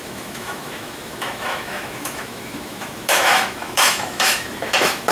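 Clinks and knocks of a utensil and cutting board against a small metal bowl as sliced banana is scraped in. About half a dozen sharp strikes begin roughly two and a half seconds in, after a quiet start.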